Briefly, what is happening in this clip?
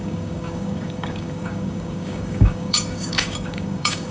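A knife and fork clinking and scraping against a ceramic plate while pancakes are cut and eaten: about a dozen short, sharp clinks at irregular intervals.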